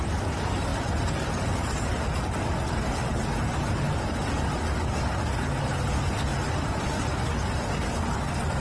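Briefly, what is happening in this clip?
Single-jet fountain splashing steadily as its water column falls back into the pool, with a constant low rumble underneath.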